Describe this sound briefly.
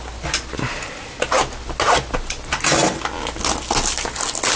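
Plastic trading-card packaging crinkling and tearing as a card box is opened and cards are pulled out, with irregular sharp crackles.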